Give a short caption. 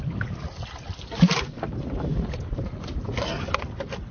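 Wind rumbling on the microphone aboard a small fishing boat.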